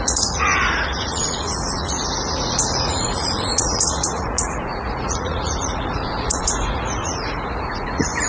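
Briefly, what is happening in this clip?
A crow cawing faintly.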